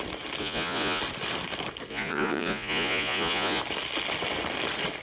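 Plastic bubble wrap crinkling and rustling as it is handled and cut at with a pocket knife, with one sharp pop about two seconds in.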